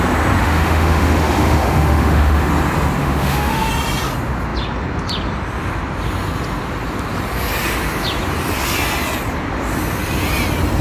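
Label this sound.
quadcopter drone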